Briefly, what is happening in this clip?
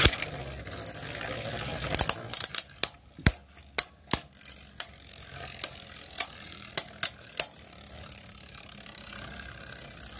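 Hasbro Beyblade Burst spinning tops, Tornado Wyvern among them, in a plastic stadium.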